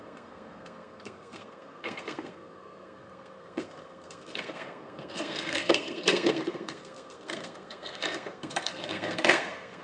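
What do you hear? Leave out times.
Replacement screen's cardboard box and plastic tray being handled on a bench mat.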